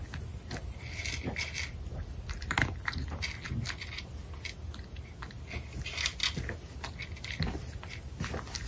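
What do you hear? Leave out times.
A domestic cat eating dry kibble: faint, irregular crunching and chewing as it bites and crunches the pellets, with a few sharper crunches.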